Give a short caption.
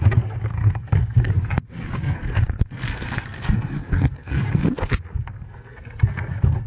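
Sea water sloshing and gurgling against a GoPro's waterproof housing as the camera bobs at the surface and dips under again, with a constant low rumble and many short splashes.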